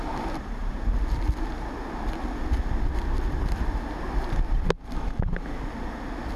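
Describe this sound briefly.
Typhoon eyewall wind gusting in waves with driving rain, and heavy wind buffeting on the microphone.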